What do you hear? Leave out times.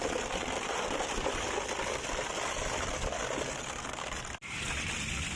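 Twin-shaft industrial shredder chewing up plastic toys: continuous cracking and crunching of hard plastic over the machine's low hum.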